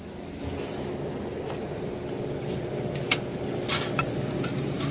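Steady low hum of a convenience store's refrigerated drink cooler, its compressor and fans running, with a few light clicks of bottles being handled from about three seconds in.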